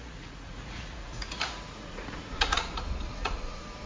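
A handful of light clicks and taps, scattered and irregular, over a faint steady hum and a low rumble; no engine is running.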